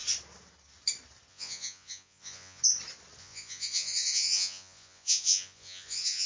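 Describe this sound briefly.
A flock of lovebirds chattering.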